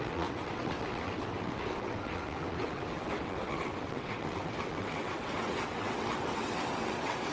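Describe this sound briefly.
Freight train cars rolling past, a steady rattle and rumble of steel wheels on the rails, with the wheels clicking over rail joints.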